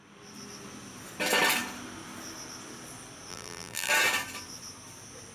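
A bonti blade cutting into a whole pangas catfish: two short cuts about two and a half seconds apart. The blade is blunt, so the cutting is hard going. Insects call steadily in the background.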